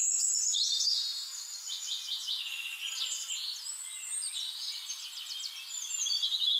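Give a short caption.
A songbird singing in several phrases of rapid high trills and whistled glides, with short pauses between phrases.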